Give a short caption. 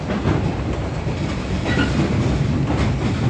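Cabin of a 415 series electric train running along.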